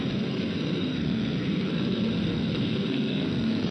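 A steady rumbling noise with no clear pitch, which cuts off abruptly just before the end.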